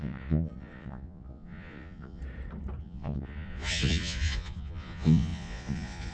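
Sounds aboard a small fishing boat at sea: a steady low rumble, with water splashing against the hull in two bursts about four and five seconds in. Scattered knocks run through it, the loudest a little past five seconds.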